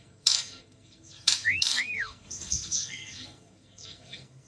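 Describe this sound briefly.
White-crowned white-rumped shama (Bornean murai batu) singing in bursts: whistled phrases that slide down in pitch, quick runs of repeated notes and short arcing whistles, mixed with sharp clicks and brief pauses between phrases.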